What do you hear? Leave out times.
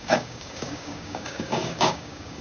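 Pencil drawing on paper: faint, irregular scratching strokes.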